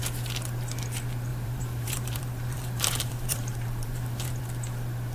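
Scattered faint clicks and small handling or mouth noises over a steady low hum.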